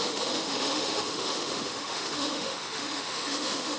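Countertop blender running steadily, its motor and blades churning a thick fruit smoothie.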